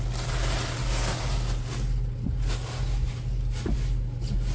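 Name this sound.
rustling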